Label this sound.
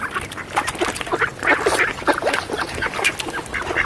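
duck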